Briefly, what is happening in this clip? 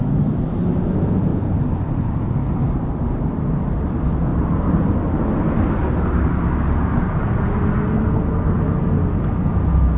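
City road traffic: a steady rumble of cars and buses.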